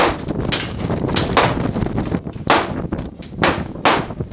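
Revolver fired in a string of five loud, sharp shots at uneven gaps of about a second. A few fainter cracks fall between them.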